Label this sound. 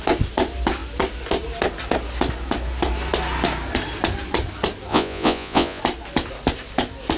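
head massage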